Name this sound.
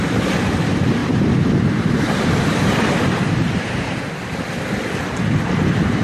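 ocean waves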